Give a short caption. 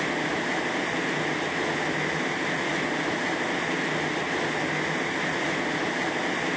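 Wind machine blowing air at over 80 mph against a fence panel.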